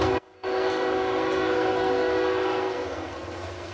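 Freight locomotive's air horn sounding a chord as the train approaches: a short blast, a brief break, then a longer blast that fades away about three seconds in.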